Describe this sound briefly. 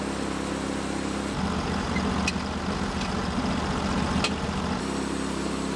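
Norwood LumberPro HD36 portable band sawmill running steadily as its gas engine drives the band blade through a log.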